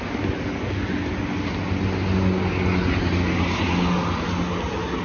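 Road traffic on the highway below: a steady rumble of vehicles, with one engine's drone swelling louder through the middle as it passes.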